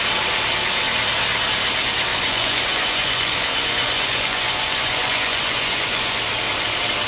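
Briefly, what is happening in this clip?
Band sawmill running steadily, its blade cutting squared teak timber.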